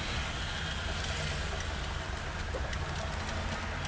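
Vehicle engine running with a steady low rumble of engine and road noise, heard from inside the cabin while driving.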